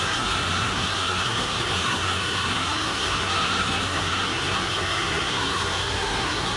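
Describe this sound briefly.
A 1999 Ford F250's 7.3-litre Power Stroke V8 turbo-diesel idling steadily.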